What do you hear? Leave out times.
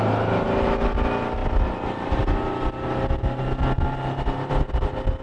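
150-horsepower four-stroke outboard motor on an aluminium V-bottom bass boat accelerating under way.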